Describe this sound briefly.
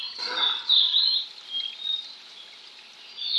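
Birds chirping: short, repeated high calls that go quiet for a moment.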